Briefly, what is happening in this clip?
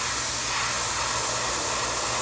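Airbrush spraying Tamiya acrylic paint thinned with X20A.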